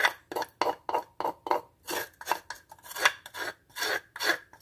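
A metal spoon scraping around the inside of a wooden mortar in short, quick strokes, about three a second, working freshly mashed garlic loose from the wood.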